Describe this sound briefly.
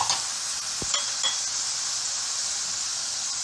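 Shallots, garlic and aromatics sizzling steadily in coconut oil in a frying pan.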